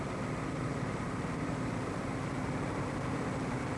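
Steady low hum with hiss, the unchanging background noise of an old film soundtrack.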